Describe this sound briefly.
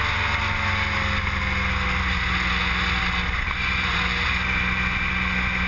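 Motorcycle engine at track speed under heavy wind rush.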